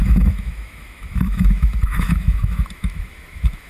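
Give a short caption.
Water splashing and sloshing around a kayak.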